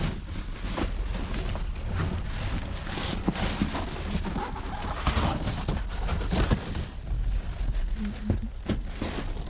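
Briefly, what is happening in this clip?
Cardboard boxes and plastic sheeting being shifted and pulled about inside a metal dumpster: rustling and crinkling with many irregular knocks and thuds, over a steady low rumble.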